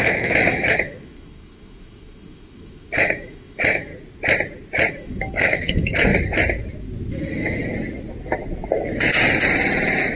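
Footsteps on a steel grating staircase and walkway, each step a sharp ringing metallic clank: a quick run of four clanks at the start, then steady steps about every half second, turning into a denser clatter near the end.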